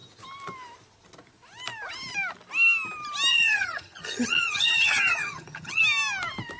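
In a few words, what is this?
kitten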